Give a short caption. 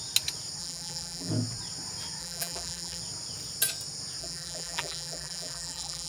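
Steady high-pitched insect chorus, with a few sharp clicks and a couple of dull knocks from hands handling speargun parts.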